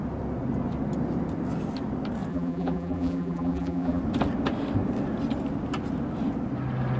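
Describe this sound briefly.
Steady low rumble of distant traffic.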